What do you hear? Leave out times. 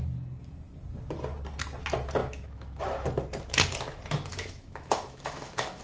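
Trading cards and their pack wrappers handled at a counter: irregular taps, light knocks and crinkles as cards are shuffled, set down and wrappers torn, with a couple of sharper clicks.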